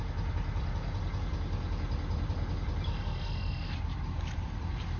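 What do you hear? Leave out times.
A 2018 Ford F-250's 6.7-litre Power Stroke turbo-diesel V8 idling steadily, with a low, even rumble.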